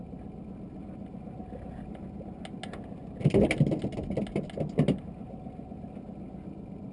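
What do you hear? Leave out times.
Small boat's outboard motor idling steadily.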